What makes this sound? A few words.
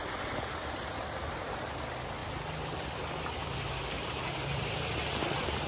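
flowing water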